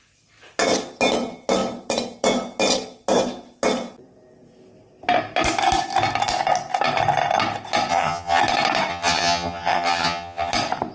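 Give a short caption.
A metal spatula scraping and tapping in an aluminium pan in runs of repeated strokes as raisins are fried in ghee.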